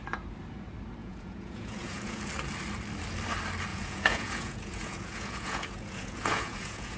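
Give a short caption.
Shredded green onion being tossed by hand with seasoning in a stainless steel bowl.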